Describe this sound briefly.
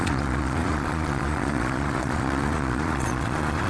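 Steady low outdoor rumble with the faint, even drone of a radio-controlled model plane's motor and propeller flying overhead.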